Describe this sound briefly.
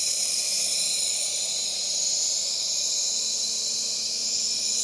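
High-pressure test gas, held at about 8,000 psi, venting through a gas booster rig's pressure release port as the isolation valve is opened.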